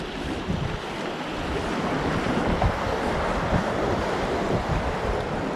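Small sea waves washing against a rocky shore, the wash swelling over the middle few seconds, with wind buffeting the microphone.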